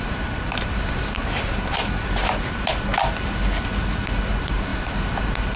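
About ten sharp, irregularly spaced plastic clicks as the handheld fischertechnik Bluetooth controller is handled and its buttons or joysticks worked, over a steady low background hiss.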